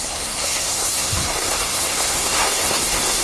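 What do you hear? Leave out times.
Square dough pockets deep-frying in hot oil: a steady sizzle and crackle of bubbling oil.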